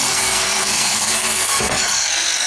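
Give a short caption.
Electric compound mitre saw cutting through a thick, old wooden plank: steady blade-in-wood noise over the motor's high whine.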